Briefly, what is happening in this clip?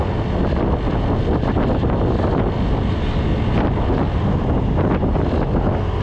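Wind buffeting the microphone of a camera on a moving motorbike, with the bike's engine running steadily underneath.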